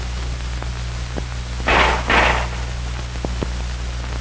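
Two pistol shots about half a second apart, about two seconds in, from an M1911 .45 pistol fired in a quick two-shot burst. Under them is a steady low hum and a few faint clicks from the old optical film soundtrack.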